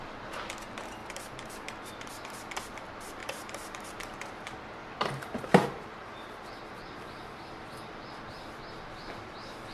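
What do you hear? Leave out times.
Light clicks and taps as a freshly ground kitchen knife is handled over the workbench.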